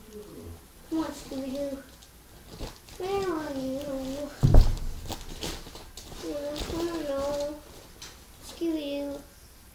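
A child's voice making drawn-out wordless vocal sounds, four short phrases that rise and fall in pitch. A single thump about four and a half seconds in is the loudest sound.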